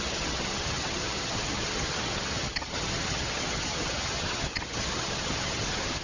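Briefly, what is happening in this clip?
Steady hiss of recording noise.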